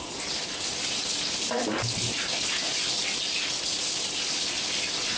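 Kitchen tap running steadily into the sink, a constant water hiss that stops abruptly near the end.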